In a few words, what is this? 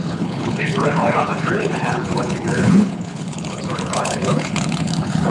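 drag car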